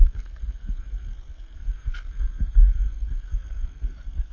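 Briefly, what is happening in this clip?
Digging snow with a shovel, heard on the body-worn camera mainly as irregular low thumps and rumble from the wearer's movement, with a few light clicks.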